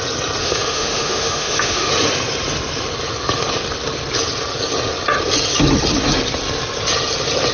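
Minced meat frying with onion and ginger-garlic paste in a pot, sizzling steadily while it is stirred; the mince is still wet with its own water. A spoon clicks against the pot a few times, loudest about five seconds in.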